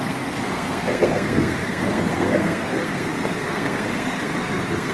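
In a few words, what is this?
stream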